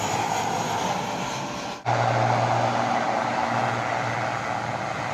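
Jet airliner engines on final approach, a steady noise. About one and a half seconds in, the sound cuts to a twin-turboprop airliner on the runway, its engines and propellers running with a steady low hum.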